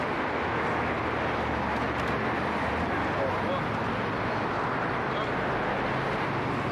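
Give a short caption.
Steady outdoor rumble and hiss.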